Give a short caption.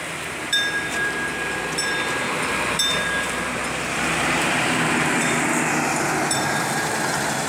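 Busy road traffic with engines and short horn toots.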